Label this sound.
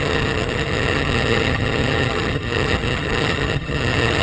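motorcycle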